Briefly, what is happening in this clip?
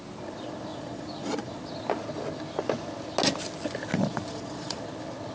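Engine oil poured from a plastic jug into a plastic cup: scattered clicks and taps of plastic being handled.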